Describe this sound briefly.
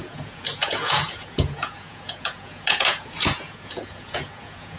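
Sellotape being pulled off the roll, cut with scissors and pressed around the edge of a resin clock face: irregular clicks, snips and short rasps.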